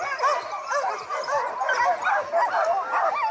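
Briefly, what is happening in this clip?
A team of harnessed sled dogs barking and yelping together, many voices overlapping without a break.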